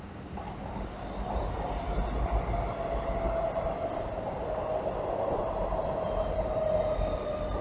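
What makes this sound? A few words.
electric train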